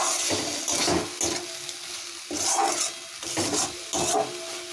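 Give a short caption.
Chicken liver and gizzard pieces sizzling as they fry in oily masala in a kadai, while a spatula stirs them with repeated irregular scrapes and knocks against the pan. This is the stir-frying stage, with the masala already cooked until the oil separates.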